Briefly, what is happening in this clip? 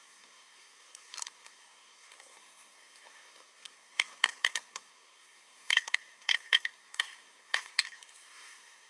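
Sparse light clicks and taps of close handling noise, some single and some in quick clusters of ticks, with quiet between.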